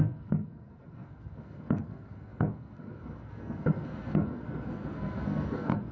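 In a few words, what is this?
fireworks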